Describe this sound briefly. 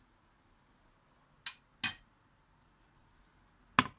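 Five sharp clinks and knocks of kitchenware, a metal spoon and a china plate against a frying pan and the glass-ceramic hob.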